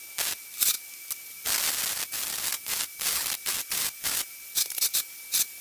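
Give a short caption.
MIG welder arc crackling and sputtering on steel square tubing, in a string of bursts.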